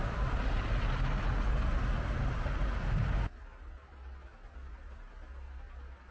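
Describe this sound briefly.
City road traffic: cars driving past with engine rumble and tyre noise.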